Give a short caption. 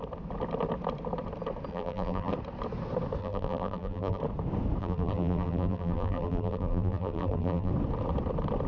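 Wind buffeting an action camera's microphone during a ride, with vehicle and road noise underneath.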